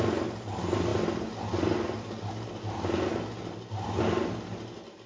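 Durby sewing machine running, stitching a seam down the middle of a fabric strip, with a steady low hum and the running swelling and easing off about once a second.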